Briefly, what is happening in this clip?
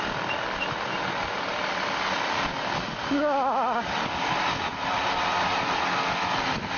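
Small two-stroke auxiliary engines of several Saxonette and Spartamet motor-bicycles running together on a group ride, heard from one of the moving bikes. Several steady engine notes sit at slightly different pitches.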